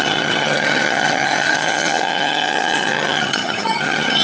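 Busy city street traffic: motor scooters and auto-rickshaws passing with their engines running, swelling louder about two seconds in.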